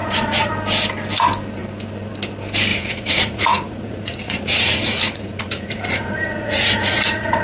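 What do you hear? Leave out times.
A raw carrot being scraped against a metal kitchen tool as it is peeled and grated: irregular rasping strokes.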